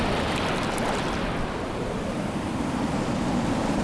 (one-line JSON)
{"title": "Garryvoe Beach, East Cork, Ireland - Tide Coming In, Slowly.", "date": "2019-01-04 12:57:00", "description": "Recorded using Tascam DR-05 inbuilt microphone. Standing in shallow water while the tide decides whether to go in or out.", "latitude": "51.86", "longitude": "-7.99", "timezone": "Europe/Dublin"}